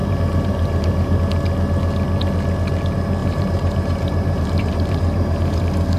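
Mack truck's diesel engine idling, a steady low hum with an even throb, heard inside the cab.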